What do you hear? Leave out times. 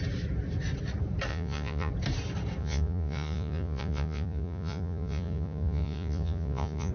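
Balsa wing parts being handled and pressed into place: a few sharp light clicks and taps.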